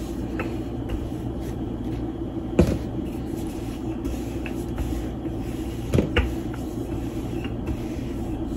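Wooden rolling pin rolling out pie dough on a floured wooden board, with three knocks of the pin against the board about three seconds apart and a few lighter clicks, over a faint steady hum.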